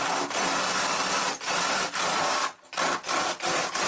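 Cordless drill with a spade bit boring a hole through a wooden panel. It runs in bursts: a long one of about a second and a half, another of about a second, then several short ones near the end.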